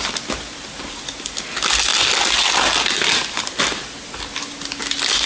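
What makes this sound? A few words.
card pack wrapper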